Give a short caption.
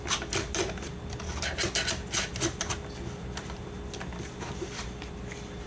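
Canon BG-E9 battery grip being screwed onto a Canon 60D by its thumbwheel.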